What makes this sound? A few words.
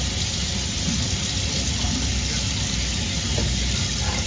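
water tap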